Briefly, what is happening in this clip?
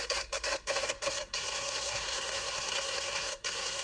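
Xiegu G90's internal automatic antenna tuner relays clattering rapidly and without a break as it hunts for a match on the 40-metre band.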